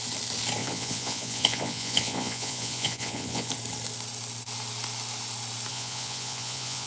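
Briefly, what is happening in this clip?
Vegetables sizzling in hot oil in a stainless steel pot while being stirred with a silicone spatula, a steady hiss with scattered scrapes and knocks.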